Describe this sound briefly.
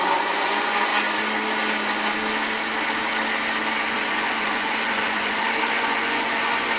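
Imusa countertop blender puréeing pineapple chunks with water: a couple of light clicks as the lid goes on.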